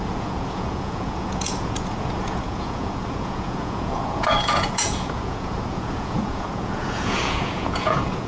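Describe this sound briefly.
Scattered metallic clicks and clinks of a metal mounting bracket and its hardware being worked by hand onto a mailbox post's arm.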